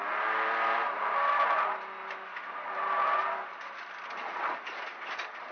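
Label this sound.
car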